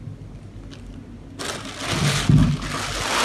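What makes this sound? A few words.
plastic bag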